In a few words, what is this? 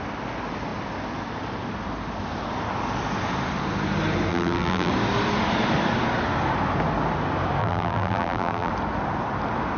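car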